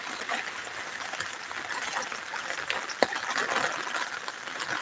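Water sloshing and splashing as a person wades through knee-deep floodwater.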